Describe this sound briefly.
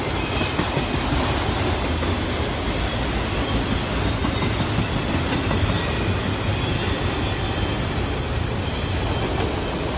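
Freight train's autorack cars rolling past close by: a steady rumble and rattle of steel wheels on the rails.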